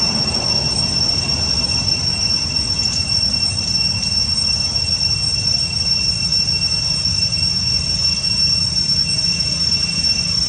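Steady high-pitched insect drone, two unchanging whining tones, over a constant low rumble.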